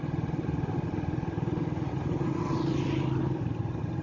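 Engine of a small vehicle running steadily as it drives along, with a brief rushing hiss about two and a half seconds in.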